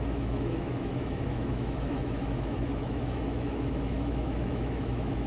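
Steady low hum and hiss of a quiet restaurant dining room, an even background drone with no distinct events.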